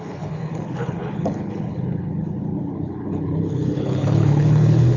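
A motor vehicle's engine running steadily, growing louder about four seconds in.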